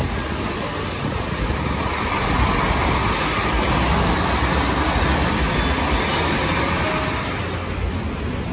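Street traffic: a continuous rush of vehicles, growing louder from about two and a half seconds in as something passes close by, then easing off again.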